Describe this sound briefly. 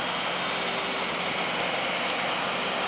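A Bobcat S300 skid steer loader's diesel engine running steadily at working speed, with a steady whine above the engine noise, as the machine drives and raises and lowers its loader arms.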